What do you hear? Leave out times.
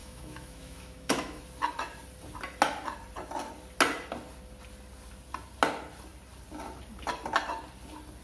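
Perforated steel ladle scraping and clinking against a kadai while stirring a thick masala.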